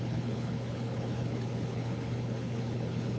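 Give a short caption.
Wire whisk working flour in a stainless steel bowl.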